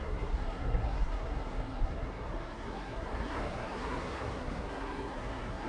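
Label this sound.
ocean waves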